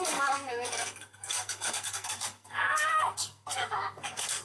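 A child's voice, speaking or vocalising indistinctly in short bits, with scattered clicks and light clatter of small objects being handled.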